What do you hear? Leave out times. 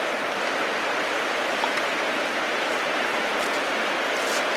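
Steady rush of river water flowing: the current of a winter river running past a gravel bank.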